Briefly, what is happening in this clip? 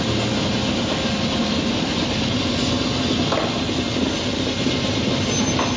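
Manesty Novapress rotary tablet press running: a steady mechanical drone from its motor, belt drive and spinning turret.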